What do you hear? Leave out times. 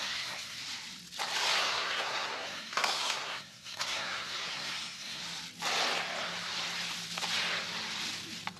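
Hands crumbling and squeezing a gritty cement-and-sand mix in a metal tub.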